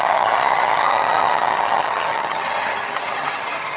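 Crowd applauding and cheering, loudest at the start and slowly dying away.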